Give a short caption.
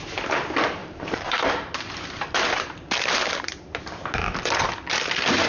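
Plastic grocery packaging and paper bags crinkling and rustling in quick irregular handfuls as groceries are unpacked onto a kitchen counter, with a couple of dull thumps as items are set down.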